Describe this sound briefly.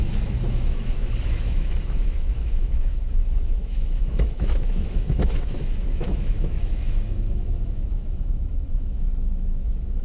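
Inside a vehicle's cabin while driving on a rough dirt road: a steady low rumble of engine and tyres, broken by occasional sharp knocks as the vehicle jolts over ruts and bumps.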